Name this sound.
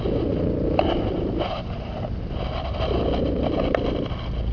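cat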